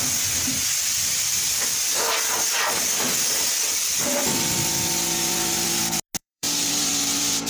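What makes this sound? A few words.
compressed air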